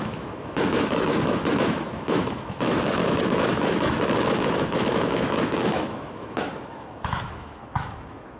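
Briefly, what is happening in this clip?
Professional aerial fireworks bursting almost overhead.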